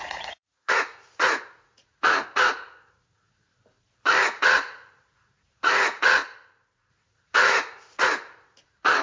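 A crow cawing in pairs, two harsh caws about half a second apart, repeated six times at roughly one-and-a-half-second intervals. Before the first caw, a rapid rattling sound cuts off abruptly under half a second in.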